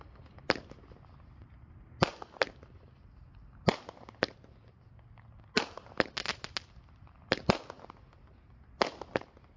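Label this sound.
firework cake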